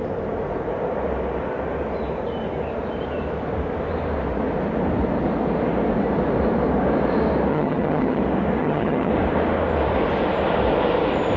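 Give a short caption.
Passenger train hauled by a Swiss Re 4/4 electric locomotive crossing a viaduct, a steady rumble of wheels and cars that grows louder as it approaches.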